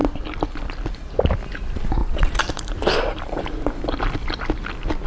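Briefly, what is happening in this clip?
Close-miked eating sounds of biting into and chewing a clear jelly cube with round pieces set inside: a steady run of short wet clicks and smacks.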